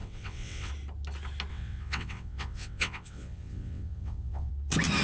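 Electrical arcing crackling and snapping as two starter-solenoid terminals on a 1957 Autocar truck are shorted together. About four and a half seconds in, the 24-volt starter motor suddenly spins up with a rising whine, spinning without engaging the flywheel for lack of current.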